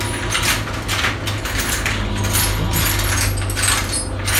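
Irregular rustling and light clinking of small objects being handled and rummaged through, in about half a dozen short bursts, over a steady low hum.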